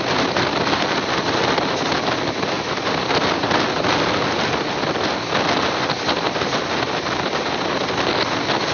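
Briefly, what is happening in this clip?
Passenger express train running at speed.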